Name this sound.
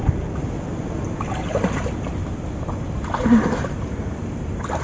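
water splashing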